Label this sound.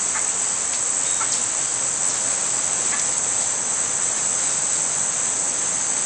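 insects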